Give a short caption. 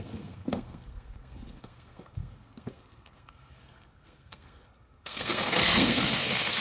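A few knocks and rustles of the hose being handled.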